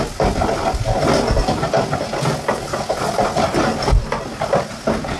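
Wooden spoon stirring beef mince filling in a metal pot, with irregular scrapes and knocks of the spoon against the pot over the sizzle of the frying meat.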